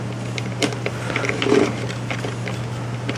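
A few small, sharp clicks and taps of an N gauge model locomotive and coaches being handled and set back on the track after a derailment, over a steady low hum.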